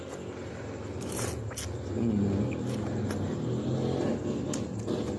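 Person chewing a mouthful of rice noodles, with a few sharp clicks of a metal fork against a ceramic bowl. A steady low hum runs underneath.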